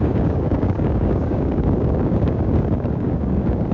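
Loud, steady wind buffeting the microphone aboard a speedboat running at speed, mixed with the low rush of the boat's engine and water.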